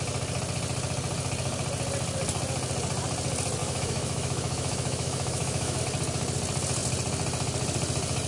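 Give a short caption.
Single-cylinder S195 diesel engine of a 12 HP power tiller running steadily with an even, unchanging beat.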